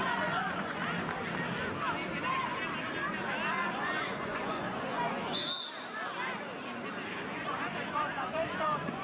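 Many voices of spectators and young players calling and shouting over one another around a football pitch, with a short high whistle blast about five and a half seconds in.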